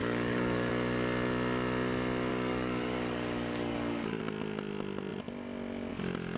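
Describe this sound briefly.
A mini bike's stage 3 Predator 212 single-cylinder engine running hard under the rider at speed.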